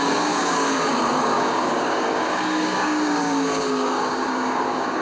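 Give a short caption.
Racing car engines revving, their pitch rising and falling over and over, on a soundtrack dubbed onto the film.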